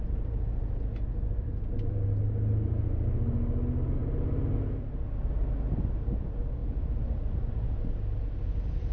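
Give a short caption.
Ford Mustang's engine running as the car drives a winding road, heard from inside the cabin, its revs rising and falling through the bends.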